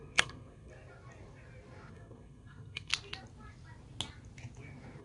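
Plastic Lego bricks clicking as they are picked from a loose pile and pressed together by hand. There is a sharp click about half a second in, a quick cluster of two or three clicks around three seconds in, and one more just after four seconds.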